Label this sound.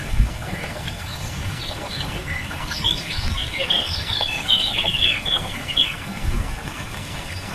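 birds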